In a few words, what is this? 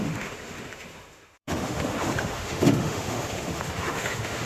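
rowboat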